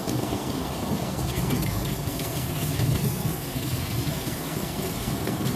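An egg frying in hot oil in a wok: a steady sizzle over a low, even rumble, with a few light scrapes and taps of a metal spatula on the pan.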